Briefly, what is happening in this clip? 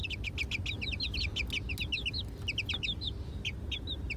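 Several young chicks peeping in quick runs of short, high, falling notes, over a steady low hum.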